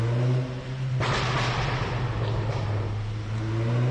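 Volkswagen Golf 6 R's turbocharged four-cylinder accelerating hard at full throttle, its exhaust echoing in an underground car park. The engine note climbs, breaks briefly about half a second in, then gives way to a loud, harsh roar for a couple of seconds before climbing again near the end.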